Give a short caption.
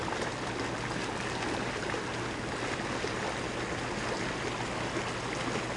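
Muddy floodwater rushing steadily over a dirt road and down a swollen desert wash.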